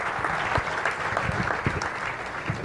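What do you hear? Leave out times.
Audience applauding faintly.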